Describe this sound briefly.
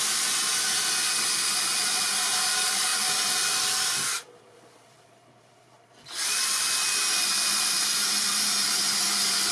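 Cordless drill running steadily as a larger bit bores into old, very hard wooden wall studs. It runs in two long stretches with a short pause between them.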